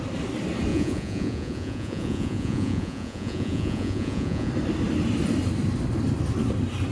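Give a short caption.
Double-stack intermodal freight train rolling past: a steady heavy rumble of steel wheels and well cars, with wheels clacking over rail joints and occasional faint wheel squeal.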